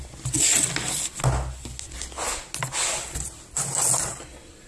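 Handling noise: rustling and scraping with several sharp clicks as things are moved about on a hard counter, dying down near the end.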